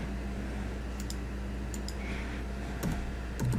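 A few faint, scattered computer keyboard keystrokes and clicks over low room hum, the two loudest near the end.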